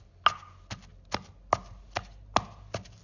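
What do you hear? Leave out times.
A pestle pounding in a mortar, working fish flesh for jaew bong (Isan fermented-fish chilli paste) into a fine paste.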